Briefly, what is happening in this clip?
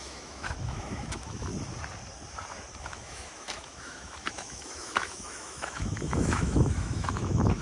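Footsteps on a dry, stony dirt path, irregular steps scuffing over loose earth and stones, with a steady high insect buzz underneath.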